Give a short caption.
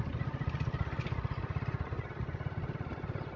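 Motorcycle engine running steadily while being ridden, with a fast, even beat from its firing.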